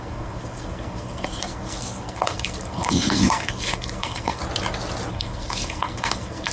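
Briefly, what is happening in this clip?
Scattered crunching clicks from a deer and raccoons feeding on the forest floor.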